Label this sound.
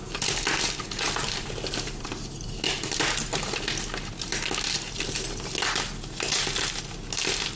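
chalk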